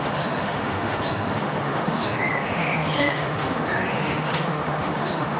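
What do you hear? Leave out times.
Small birds chirping faintly.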